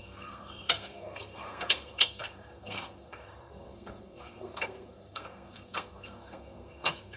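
Light, irregular metallic clicks and taps, about a dozen, as fresh chhena is crumbled by hand in a steel mesh strainer over a steel plate, with the strainer knocking against the metal. A faint steady hum lies underneath.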